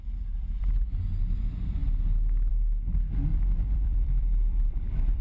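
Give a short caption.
Ford Bronco 4x4 driving off along a muddy trail.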